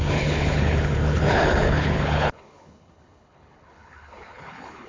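Sea surf and wind buffeting the microphone as a loud, even rush with a low rumble. It cuts off abruptly about halfway through, leaving only a faint sound.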